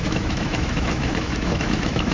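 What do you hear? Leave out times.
Steady rain on a window pane, with many separate drops ticking against the glass over a constant low rumble.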